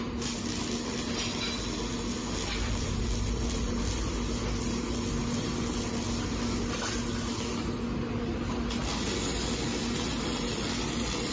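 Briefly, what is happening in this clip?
A welding robot's arc torch welding steel.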